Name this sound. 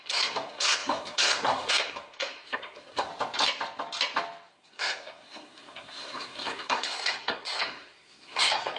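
scraping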